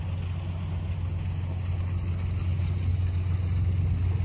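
Steady low engine hum at idle, growing slightly louder over the seconds.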